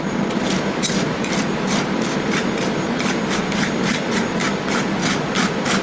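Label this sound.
spatula scraping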